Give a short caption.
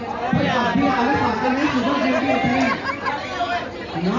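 A man's voice talking through a microphone over the steady chatter of a crowd in a hall.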